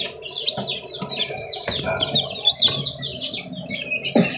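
A group of baby chicks peeping steadily: many short, high, falling chirps every second. Two thumps are heard near the end.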